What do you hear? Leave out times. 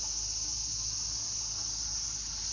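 A steady, high insect chorus that swells and eases slowly, typical of summer cicadas.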